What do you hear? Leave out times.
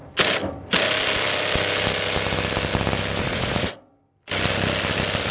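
Cordless impact driver turning a screw extractor in a drilled-out broken stud to back it out: four short trigger bursts.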